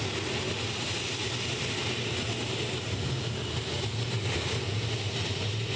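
Isotov TV3-117 helicopter turboshaft engine of a pulling tractor running steadily while it stands at the start line: an even jet-like rush with a thin, steady high whine and a low hum underneath.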